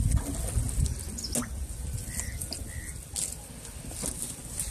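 Fishing net being hauled in by hand over the side of a wooden boat. Quiet handling sounds with low bumps near the start, one sharp knock about one and a half seconds in, and a few faint ticks.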